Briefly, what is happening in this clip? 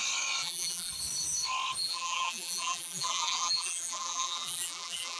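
Corded Ryobi angle grinder spinning up and running with a steady whine, its disc grinding on steel in stretches; the whine sags slightly when the disc bites.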